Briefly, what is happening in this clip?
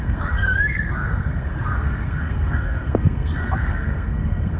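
Several crows cawing, each call rising and falling in pitch.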